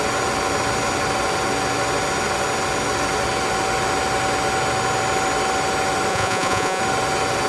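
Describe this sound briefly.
16mm film projector running: a steady whir and hum with several constant high whining tones over an even hiss.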